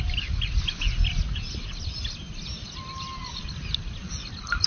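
Small birds chirping in quick runs of short, high calls, thinning out after the first second or so, over a low steady rumble.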